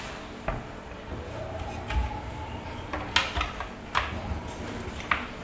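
Light knocks and clicks, about five spread over a few seconds, as a blue plastic drilling jig is set against a wooden cabinet door and the door is swung open.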